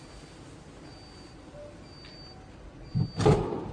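Two knocks about three seconds in, a dull thump followed by a louder, sharp knock that dies away quickly, as of something bumping inside the small electric vehicle's cab. A faint high-pitched tone comes and goes under them.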